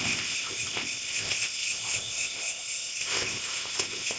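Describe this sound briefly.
A steady chorus of insects, high-pitched and pulsing evenly, with a few faint clicks and rustles as water hyacinth is handled.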